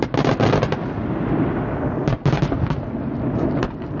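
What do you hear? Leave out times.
Fireworks display: aerial shells bursting with sharp bangs in quick succession.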